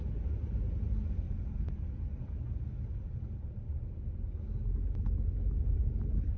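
Road noise inside a moving car on a wet road: a steady low rumble with tyre hiss, and a couple of faint ticks.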